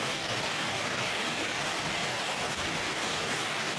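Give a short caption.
Steady hiss of very heavy tropical rain pouring down.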